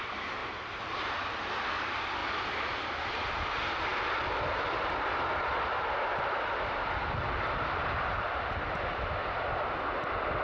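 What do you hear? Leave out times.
Boeing 787-10 airliner's jet engines at taxi power.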